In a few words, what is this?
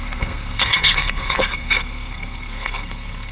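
knocks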